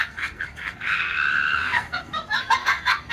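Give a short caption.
Person laughing hard in rapid repeated bursts.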